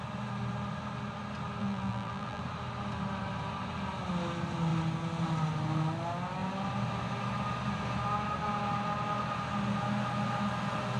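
Claas Jaguar forage harvester chopping grass for silage and blowing it into a trailer, with a John Deere tractor running alongside: a steady hum of engines and machinery. The pitch sags for about two seconds around four and a half seconds in, then recovers, and the sound grows a little louder as the machines come closer.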